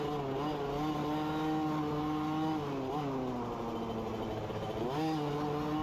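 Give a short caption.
Youth dirt bike engine heard from on the bike as it is ridden along a trail, its pitch climbing and dropping several times as the throttle is opened and closed.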